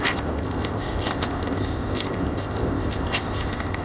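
Hands handling a fishing feeder and bait bag: scattered clicks and rustles, one sharper click about a quarter second in, over a steady low rumble.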